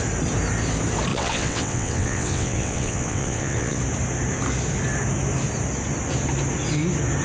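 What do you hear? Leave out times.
Steady high-pitched chirring of crickets, with faint rustling and a few small clicks from a nylon fishing net being worked off a catfish by hand.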